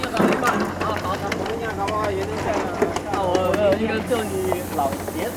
Rifredi railway station, Firenze, Italia - jumping on the train
Jumping on the train from Rifredi railway station. the station is more quiet than others, but noise from the the train brakes when stopping is really disturbing to our ears...